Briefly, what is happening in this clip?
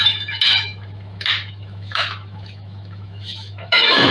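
Metal spoon clinking and scraping against a stainless steel pot while meat is stirred into thick soup.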